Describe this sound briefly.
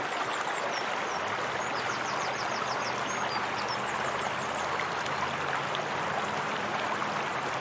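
Steady running water, like a stream pouring over a small cascade, with an even, unbroken rush.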